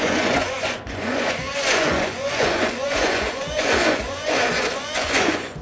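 Hand-held stick blender running in a glass bowl of cake batter, a loud whir that dips briefly about a second in and cuts off just before the end.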